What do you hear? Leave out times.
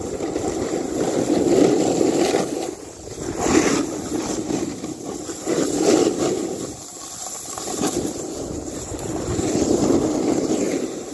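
Snowboard sliding through deep powder snow.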